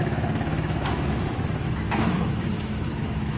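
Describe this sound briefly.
Vehicle engine running steadily close by, a continuous low hum, with a few faint clicks over it.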